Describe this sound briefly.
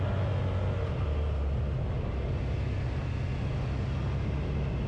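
Suzuki V-Strom 650's 645 cc V-twin engine running under way, its note rising and falling with the throttle through the bends.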